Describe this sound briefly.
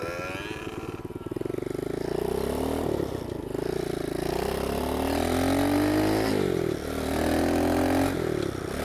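Small 50cc monkey bike's single-cylinder engine accelerating up through the gears.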